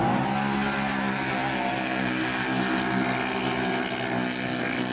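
Side-by-side UTV engine running under throttle on a dirt track, a loud, fairly steady drone that holds its pitch.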